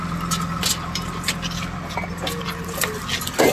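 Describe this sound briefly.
Fired clay bricks clinking and knocking against each other as they are handled and stacked by hand.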